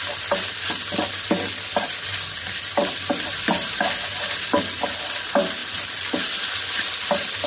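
Diced ham and hotdog sizzling in a little oil in a non-stick frying pan, stirred with a spatula that scrapes and taps the pan about twice a second over a steady hiss of frying.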